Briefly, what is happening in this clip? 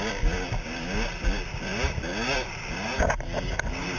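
KTM 200 SX two-stroke dirt bike engine revving up and down over and over, heard from the rider's helmet. A few sharp knocks come from the bike hitting bumps and rocks, with wind buffeting the microphone.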